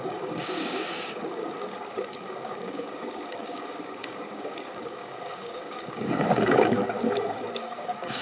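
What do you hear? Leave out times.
Scuba regulator breathing underwater.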